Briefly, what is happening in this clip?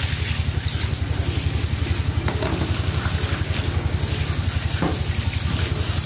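Tap water running into a steel pan of shellfish while hands rub and stir the shells to wash off sand, with a few clicks of shells knocking together.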